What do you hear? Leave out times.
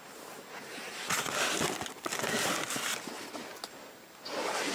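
Rummaging on a shelf: old cardboard boxes rustling and scraping as they are shifted, with small knocks.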